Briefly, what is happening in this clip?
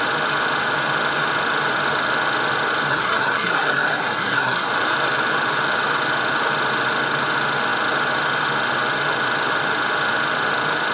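Steady cockpit noise of a twin-turbofan Cessna Citation business jet in flight on approach: engine noise and rushing airflow with a constant high whine, unchanging throughout.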